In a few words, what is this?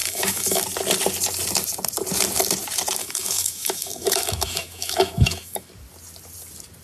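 tarantula feeding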